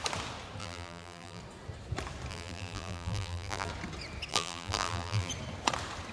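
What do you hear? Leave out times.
Badminton rally.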